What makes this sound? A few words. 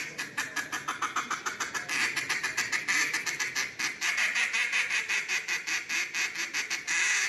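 duck call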